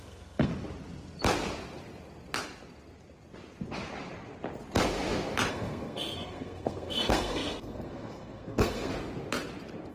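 Aerial fireworks bursting: about eight sharp bangs at irregular intervals, each trailing off in an echo, with crackling between them.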